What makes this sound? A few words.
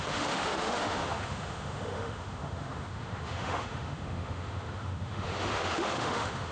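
waves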